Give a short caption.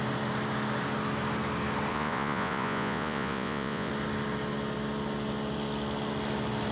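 Greenworks GPW3000 brushless electric pressure washer running with a steady hum while its spray hisses under a 15-inch rotating surface cleaner pushed over concrete.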